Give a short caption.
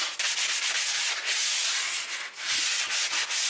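Foam-backed sanding pad, about 200 to 400 grit, rubbed back and forth over a leather steering wheel rim: a light scuff-sanding that gives the leather a surface for dye to grip.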